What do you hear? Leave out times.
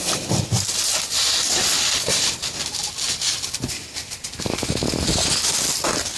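Boar pig grunting in a few bouts with quiet gaps between, along with scuffing and small clicks in sandy dirt.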